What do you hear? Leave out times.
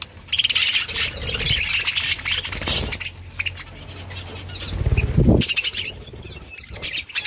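A flock of budgerigars chirping and chattering in short, high, overlapping calls.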